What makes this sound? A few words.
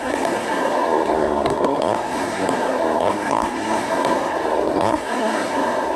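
chainsaw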